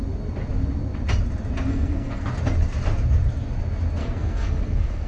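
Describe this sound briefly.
Air-electric PCC streetcar running along the track: a steady low rumble of wheels on rail with scattered clicks.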